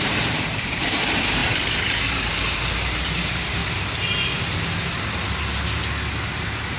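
A steady low rumble, stronger in the second half, with two brief rushing noises about a second apart near the start.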